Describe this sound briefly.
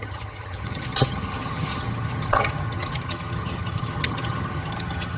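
Renascence Bulldogge puppy chewing and crunching a raw fish, with a few sharp cracks.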